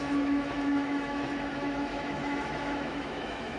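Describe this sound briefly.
Passenger train rolling slowly past the platform, its wheels running and squealing on the rails.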